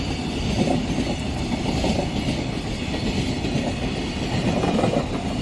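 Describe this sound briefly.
A JR Freight EF210 electric locomotive and its long train of container wagons passing close by, the wheels clattering in a steady rhythm over the rail joints.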